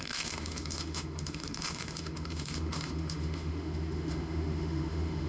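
Foil wrapper of a Panini Prizm trading-card pack being torn open and crinkled by hand, in several short rustles over the first three seconds, then a single small click near the end, over a steady low hum.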